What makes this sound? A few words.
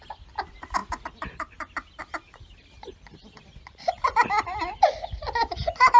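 child laughter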